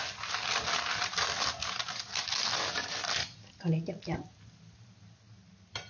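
A slotted metal spatula scraping under roasted potatoes on parchment paper over a baking tray, with the paper crinkling, for about the first three and a half seconds.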